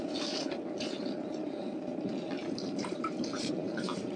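Water dripping and lightly splashing off a fishing net as it is hauled out over the side of a wooden boat, with a landing net lifted dripping from the water. The small drips and trickles come more often in the second half.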